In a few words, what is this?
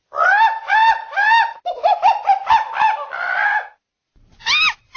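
owl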